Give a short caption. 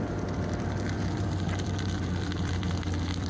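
Case wheel loader's diesel engine running steadily under load as it pushes a bucketful of earth through dry brush.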